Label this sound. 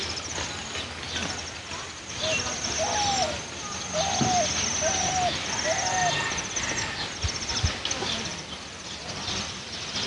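birds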